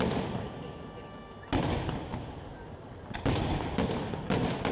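Aerial firework shells bursting at close range: about eight sharp bangs. A pair comes at the very start, a single bang just under two seconds in, and a quick cluster in the last two seconds, each trailing off into a rumble.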